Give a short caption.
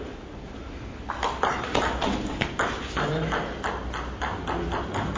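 Table tennis rally: the ball clicking off the bats and the table in quick alternation.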